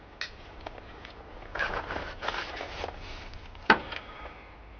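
Rustling of chest waders and gear being handled, with a few light clicks and one sharp click or knock about four seconds in.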